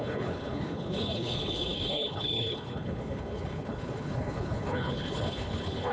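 Street ambience of a crowd talking over traffic. A loud high-pitched tone comes about a second in and lasts under two seconds, and a shorter one sounds near the end.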